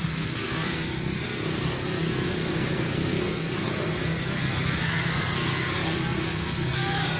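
A steady low hum, like a motor running, under a constant outdoor noise, with a few faint, short chirping calls near the end.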